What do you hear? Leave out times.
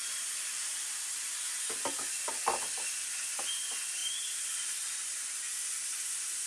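Chicken pieces with tomato, onion and peppers sizzling in a hot, seasoned round metal pan: a steady hiss.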